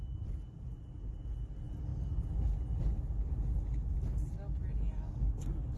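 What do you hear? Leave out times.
Road noise inside a moving car.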